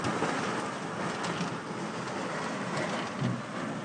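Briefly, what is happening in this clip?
Strong blizzard wind of about 40 mph blowing steadily, a constant rushing noise, with a couple of low thumps from gusts.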